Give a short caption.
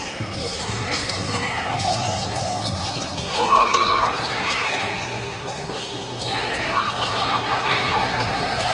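Live basketball game in a gymnasium: a ball dribbled and bouncing on the wooden court, and sneakers squeaking in short high squeals, over the hall's constant din of spectators and players talking and calling out.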